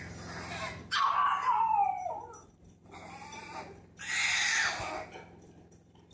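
French Bulldog puppy crying like a human baby, about four cries in a row, the loudest ones about a second and a half and four and a half seconds in, the first of them falling in pitch. She is upset at being left shut in her pen.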